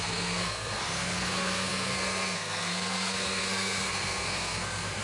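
Countertop blender running, puréeing a creamy jerk seasoning and white wine sauce until smooth; its motor hum dips briefly about half a second in and again near the middle.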